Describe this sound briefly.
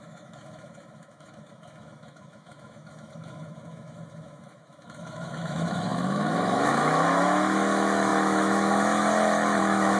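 Modified V8 engine of a lifted 1979 Ford Bronco mud truck revving and running under load in four-wheel drive through mud.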